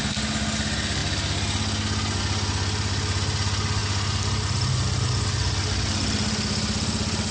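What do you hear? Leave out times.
A Honda Beat 2018 scooter's single-cylinder fuel-injected engine idling steadily.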